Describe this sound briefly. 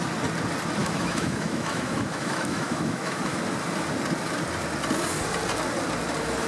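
Toyota four-wheel-drive trucks driving through a shallow river: engines running under the rush and splash of water around the wheels, with wind noise on the microphone.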